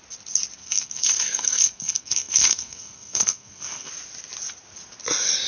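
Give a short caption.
A sticker packet being torn open and the stickers handled.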